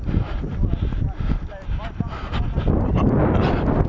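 Running footsteps on grass and wind buffeting a first-person camera's microphone during a flag football play, a steady low rumble broken by quick thuds, with faint shouts from players.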